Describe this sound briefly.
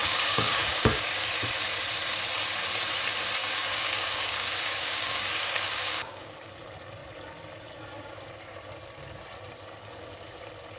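Meat, onion and garlic sizzling as they sauté in a steel pot.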